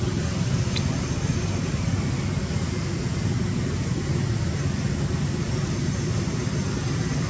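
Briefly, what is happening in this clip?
Steady low rumbling background noise, like distant traffic or wind on the microphone, with a few faint high ticks.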